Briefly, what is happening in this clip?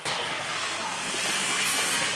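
Ice rink play noise of skates and sticks on the ice.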